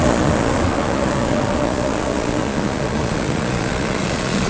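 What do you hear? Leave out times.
An EP07 electric locomotive pulling away from the platform with its train.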